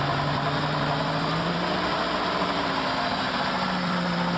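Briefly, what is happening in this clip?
Lifted Jeep's engine running under load as its big mud tires spin and churn through deep mud.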